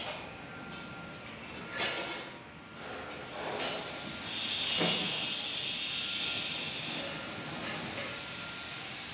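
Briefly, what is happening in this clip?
Short scraping strokes in the joint between granite wall slabs, cutting a space for the filling.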